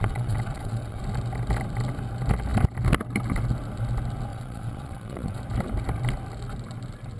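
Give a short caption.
Mountain bike riding a rough dirt single track, heard from a camera mounted on the bike: a steady low rumble of tyres and wind on the microphone, with frequent clicks, knocks and rattles as the bike goes over bumps.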